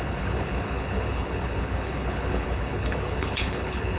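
A cricket chirping steadily, short chirps repeating about three times a second, over a low steady hum. A single sharp click sounds about three and a half seconds in.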